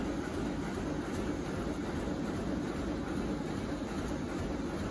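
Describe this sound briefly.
TEM18DM shunting diesel locomotive running steadily as it moves along the track.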